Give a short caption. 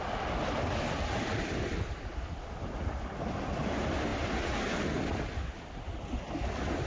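Baltic Sea waves breaking and washing up a beach.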